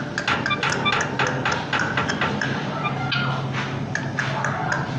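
Caged parakeet making quick, irregular clicks and ticks, several a second, with a few short high chirps among them, over a low steady hum.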